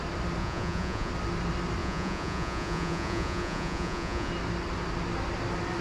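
Steady ambient rumble with a constant low hum and no distinct events.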